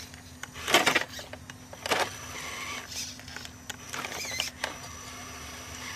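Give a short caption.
RC rock crawler's electric motor and gearbox whining in short bursts as it climbs over rocks, over a steady low hum.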